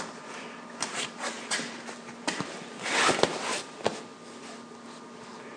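Scattered clicks and rustles of handling and moving about, with a longer rustling burst about three seconds in, over a faint steady hum from the pellet rocket stove's fan.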